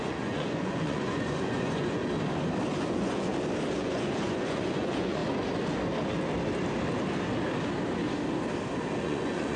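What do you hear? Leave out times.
Loaded freight train of open-top coal hopper cars rolling past close by: a steady, loud rumble of steel wheels on the rails.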